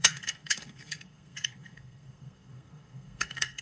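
Snap-off utility knife blade shaving curls off a bar of soap: crisp crackling scrapes in four short bursts, the last near the end, over a faint steady low hum.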